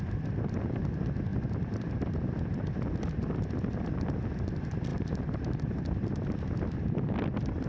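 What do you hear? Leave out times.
Wind buffeting the microphone of a moving bicycle ride, with a steady low rumble and scattered light ticks throughout.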